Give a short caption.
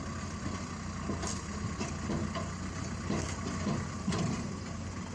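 Hitachi hydraulic excavator's diesel engine running steadily while the bucket digs into rock.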